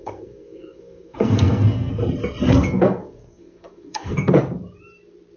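Wooden drawer being slid shut, a scraping run about a second in that ends in two sharp thunks, followed by another knock against the cabinet a second or so later.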